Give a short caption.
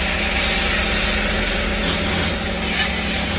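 Wood lathe motor humming steadily while a turning chisel cuts the spinning teak workpiece.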